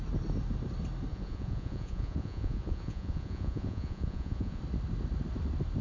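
Steady low rumble of road and engine noise inside a moving car's cabin, with a faint high tick about once a second.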